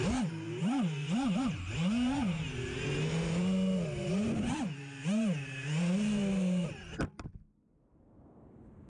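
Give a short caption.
Motors and three-blade 5-inch props of an FPV quadcopter (EMAX LiteSpec 2207 2400 KV) whining, the pitch swinging up and down quickly with the throttle.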